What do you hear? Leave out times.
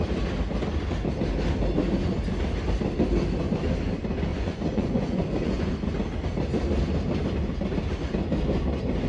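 JR Freight container train hauled by an EF210 electric locomotive rolling past, its wagon wheels clattering rhythmically over the rail joints.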